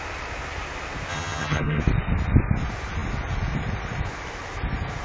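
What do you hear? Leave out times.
Wind buffeting a phone's microphone.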